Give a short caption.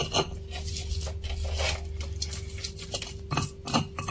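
Stone pestle grinding fried shallots and garlic into a paste in a stone mortar (cobek).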